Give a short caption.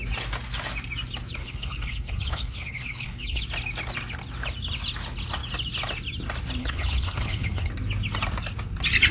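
A flock of young chicks peeping continuously in a high-pitched chatter while pecking at grain in a plastic feed tray, with light tapping from the pecking.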